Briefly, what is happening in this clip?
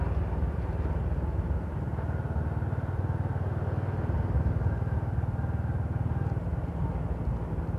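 Steady engine and road rumble of a motorcycle being ridden, heard from on board the bike.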